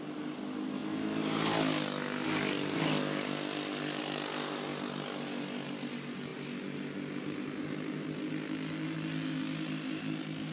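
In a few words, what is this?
go-kart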